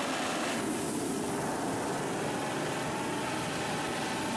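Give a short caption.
Steady, loud industrial machinery noise, like engines and equipment running.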